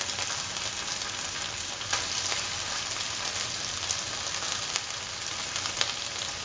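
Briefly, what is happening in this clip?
Chopped ginger frying in a little hot oil in a pan, a steady sizzling hiss.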